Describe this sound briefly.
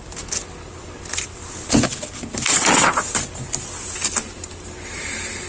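A textbook page being turned and the book handled.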